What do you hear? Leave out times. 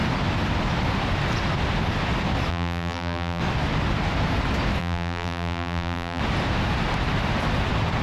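Steady rush of water from the Rhine Falls, a large river waterfall: an even, unbroken noise, heaviest in the low end.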